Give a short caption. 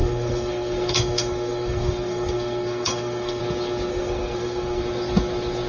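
A few sharp clicks and knocks of a plastic handle being fitted against the rim of a non-stick pan.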